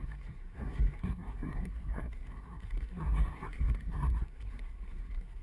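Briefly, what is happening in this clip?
Wind buffeting the microphone over the rumble of a bicycle trailer's wheels rolling on asphalt, uneven and gusty, with several louder surges.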